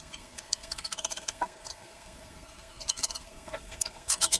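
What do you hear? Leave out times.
Ratchet wrench clicking in several quick runs as it turns the finned exhaust pipe nut on a motorcycle engine's cylinder head.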